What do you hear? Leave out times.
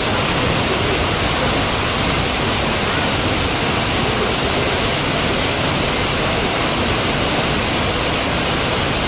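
Düden waterfall pouring into its plunge pool: a steady, unbroken rush of falling water.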